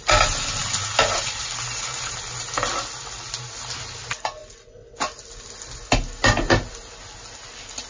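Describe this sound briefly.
Egg frying and sizzling in a non-stick frying pan while a wooden spoon stirs it, with sharp clicks of the spoon against the pan.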